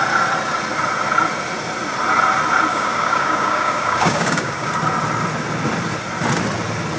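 Small single-engine propeller plane's engine idling and cabin noise, heard inside the cockpit on the landing rollout, with a steady whine. Two sharp knocks come about halfway through and near the end.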